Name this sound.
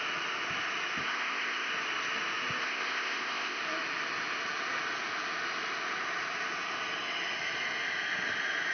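ambient noise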